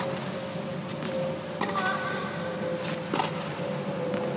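Tennis ball hits in a rally: three sharp cracks of ball on racket and court, about a second and a half apart, the loudest about two seconds in. A steady hum runs underneath.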